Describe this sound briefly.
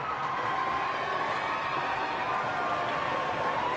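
Arena crowd cheering and shouting, steady throughout, with drawn-out wavering voices rising and falling above the general noise.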